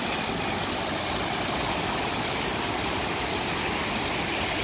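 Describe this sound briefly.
Shallow river water rushing over rocks in whitewater rapids: a steady, unbroken rush.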